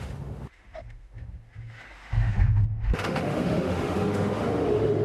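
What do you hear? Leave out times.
Water sloshing and splashing close to a GoPro in a floating mount at the shoreline.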